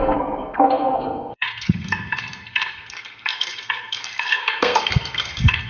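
Glass marbles rolling through a wooden marble run, rumbling along the wooden track and clinking against the wood and each other. About one and a half seconds in the sound cuts to a quick run of sharp clicks, each with a short ring, as more marbles knock together.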